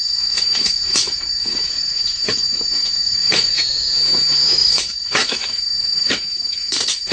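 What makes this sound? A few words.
pole chisel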